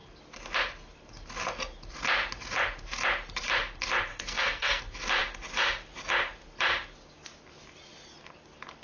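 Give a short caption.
Knife chopping food on a cutting board.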